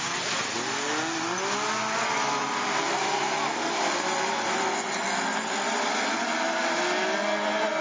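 A pack of autocross buggies racing, several engines revving hard at once, their pitches climbing and dropping as they shift up through the gears and overlapping one another.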